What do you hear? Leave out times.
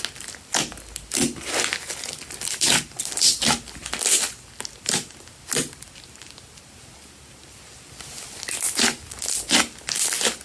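Thick pink slime being pressed, folded and stretched by hand, giving off irregular sharp pops and crackles in clusters.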